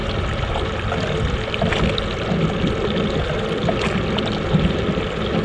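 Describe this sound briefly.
Choppy water lapping and sloshing against a drifting boat's hull, a steady wash of noise with a few faint ticks.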